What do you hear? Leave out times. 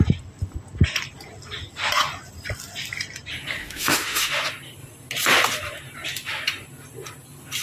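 Soft, irregular crunching and scraping as a spoon turns raw cabbage leaves in a steel pan, with the odd click of the spoon on the metal.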